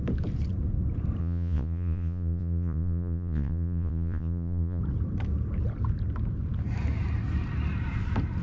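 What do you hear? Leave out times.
Steady low rumble of wind buffeting the camera microphone on a kayak at sea, with light scattered clicks and knocks from the boat and water against the hull.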